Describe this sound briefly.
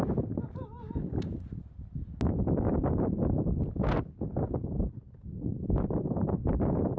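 Strong gusty wind buffeting the microphone, loud and uneven, coming in blasts.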